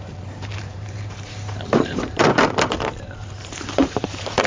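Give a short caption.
Easton SE16 composite hockey stick shooting pucks off a wet shooting pad.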